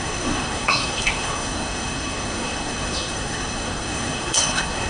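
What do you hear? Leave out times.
Metal spoon clinking a few times against a glass dish while scooping out set jelly.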